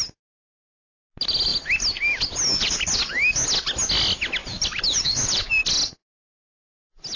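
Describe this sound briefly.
Several birds chirping and twittering rapidly, with quick high sweeping calls.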